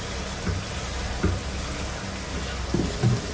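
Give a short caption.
Onion, tomato and chilli masala sizzling steadily in a stainless steel wok over a gas flame, with a few light knocks.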